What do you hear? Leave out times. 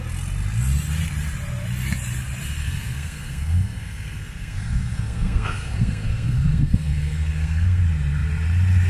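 Off-road 4x4 engine working under load, its revs rising and falling over and over as the vehicle crawls over rocks.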